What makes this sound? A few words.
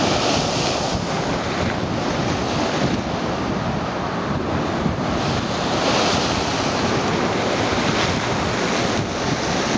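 lake waves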